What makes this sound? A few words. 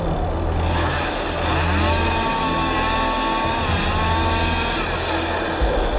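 chainsaw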